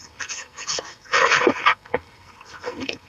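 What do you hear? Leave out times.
A scuff pad rubbed by hand over a football helmet shell, making faint, irregular scratchy strokes.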